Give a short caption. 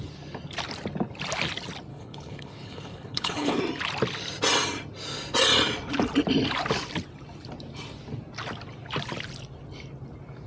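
Rowboat being rowed in toward the shore: irregular knocks of the oars in their oarlocks and splashes of the blades.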